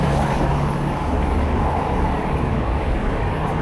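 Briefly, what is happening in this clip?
Steady city road traffic: vehicle engines running past with a continuous low hum.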